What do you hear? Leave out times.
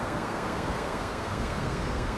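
Storm waves breaking and gale wind: a steady rush of noise that swells and eases a few times.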